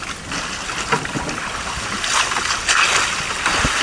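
Sea water splashing and sloshing against a small outrigger boat's hull and bamboo outriggers, growing louder, with the strongest splashes about two and a half and three seconds in.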